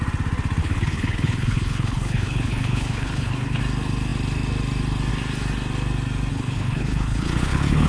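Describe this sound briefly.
Jawa 42 2.1 motorcycle's single-cylinder engine pulling hard under acceleration, heard from the rider's seat.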